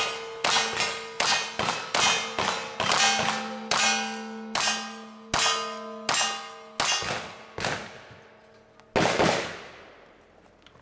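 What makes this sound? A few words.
rifle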